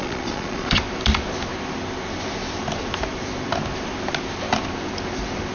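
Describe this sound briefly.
Computer keyboard keystrokes and mouse clicks.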